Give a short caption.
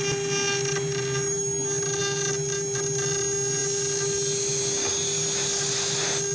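CNC router spindle running at a steady whine while its bit cuts a relief carving into wood, with the rasp of the cut rising and falling as the bit moves through the work.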